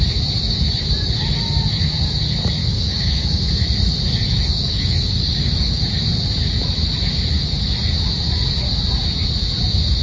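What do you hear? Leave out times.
Evening insect chorus.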